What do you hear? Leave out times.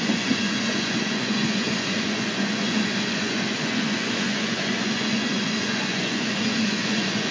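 Coal cars of a freight train rolling past at steady speed: a continuous rumble of steel wheels on the rails, with scattered clicks of wheels over the track.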